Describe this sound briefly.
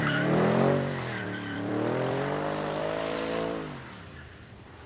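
Audi RS6 Avant drifting on wet asphalt.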